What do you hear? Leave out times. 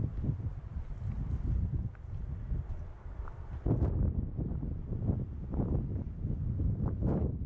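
Footsteps on dirt and a jostling rumble of movement close to a body-worn camera microphone.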